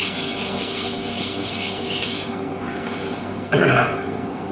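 Kitchen knife blade stroked back and forth across a water-soaked 1000-grit whetstone: a quick, even rasping of about four strokes a second that stops about two and a half seconds in. Near the end, a short loud cough.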